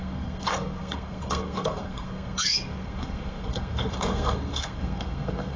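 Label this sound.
canary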